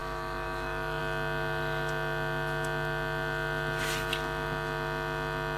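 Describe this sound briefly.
Paradigm Atom woofer driven by an oscillator through an amplifier, giving out a steady low tone rich in overtones, with its cone pumping to keep it centred while the glue on the new foam surround sets.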